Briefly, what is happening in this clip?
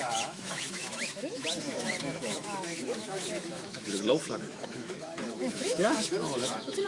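Indistinct voices of several people talking, over the scratching of a hand brush scrubbing a bicycle wheel's rim and tyre with soapy water.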